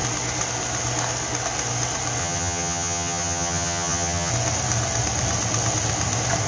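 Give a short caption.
Small electric motor of a rod-building turner running steadily, spinning the rod blank: an even low hum with a faint high whine.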